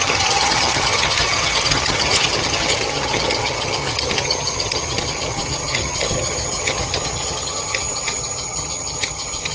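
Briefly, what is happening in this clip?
A garden-scale live-steam train passing and moving away.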